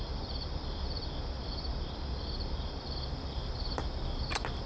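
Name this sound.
cricket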